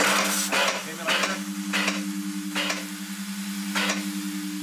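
Compressed-air atomizing nozzle of a salt-water particle diffuser spraying fine mist. Its hiss comes in irregular spurts, roughly one every half second to a second, over a steady low hum.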